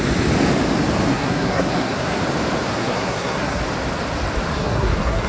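Small surf breaking and washing up a flat sandy beach, a steady rushing wash, with wind rumbling on the microphone.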